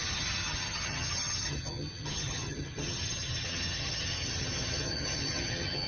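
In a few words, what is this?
freight train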